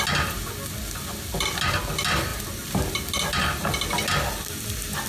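Wooden spatula scraping and pushing diced potatoes around a hot non-stick frying pan in oil, in repeated uneven strokes, over a steady sizzle of frying.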